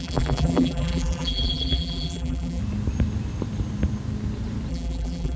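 Outdoor background with a steady low hum; a few sharp knocks about half a second in are the loudest sound, followed by a brief steady high whistle and a few faint high chirps near the end.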